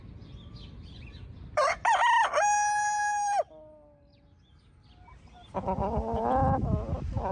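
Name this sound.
rooster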